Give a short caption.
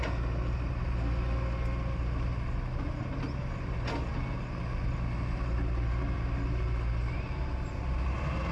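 Tata Hitachi Zaxis 120 excavator's turbocharged Isuzu diesel running steadily under working load while it loads a tipper truck.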